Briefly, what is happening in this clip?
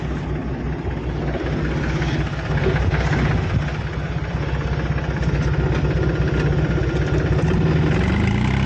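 Tractor's diesel engine pulling a loaded trolley across a field.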